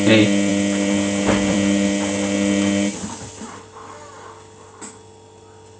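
Samsung WF80 front-loading washing machine's drum motor running with a steady whine as the drum tumbles the wash, with two brief knocks. The motor stops about three seconds in and the drum comes to rest, a pause between tumbles in the wash phase, leaving only a faint tick near the end.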